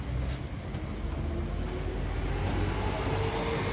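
A motor vehicle's engine running steadily, with a faint tone that rises gently about two seconds in.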